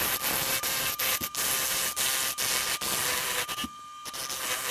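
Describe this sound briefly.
A gouge cutting a spinning canary wood and bloodwood blank on a wood lathe: a loud hissing cut, broken again and again by short gaps as the tool lifts off, over a steady high whine.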